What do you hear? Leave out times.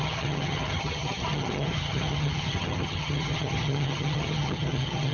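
Wind rushing over a bicycle-mounted camera's microphone, with tyre and road noise from a road bike riding at around 20 mph.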